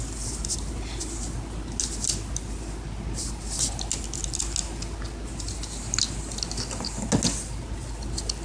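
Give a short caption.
Irregular small plastic clicks and taps from a Transformers Battleslash action figure's joints being twisted and folded by hand.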